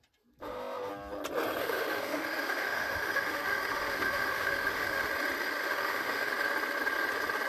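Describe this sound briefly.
Electric motor turning a homemade cable drum made from a steel wheel rim, running steadily.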